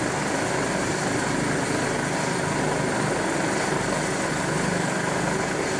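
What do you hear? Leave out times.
Rega rescue helicopter running on the ground with its rotors turning: a steady turbine whine over the rotor and engine noise.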